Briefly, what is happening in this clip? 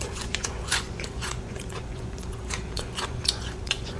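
Close-up crunching and chewing of crispy KFC fried chicken, with many small, irregular crackles of the breading being bitten and chewed over a faint steady hum.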